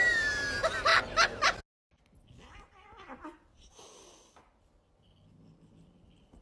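A high falling cry followed by three quick bursts of laughter, cut off suddenly about two seconds in. Then faint scattered sounds of a puppy and a cat play-fighting.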